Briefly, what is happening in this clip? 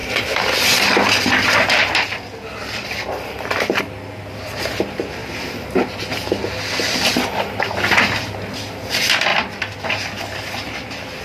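Pages of a paperback textbook handled by hand: paper rustling and sliding in several bursts as the book is pressed flat and shifted, with a few light taps.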